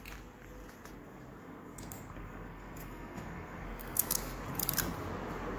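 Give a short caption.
Plastic drinking straws and a cardboard band being handled.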